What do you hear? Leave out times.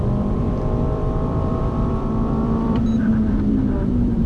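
Renault Mégane RS 280's turbocharged four-cylinder engine heard from inside the cabin, pulling hard with the revs climbing, under a constant road and tyre rumble.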